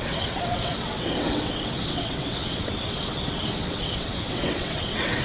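Steady, high-pitched chorus of insects such as crickets chirring in the woods, with no break.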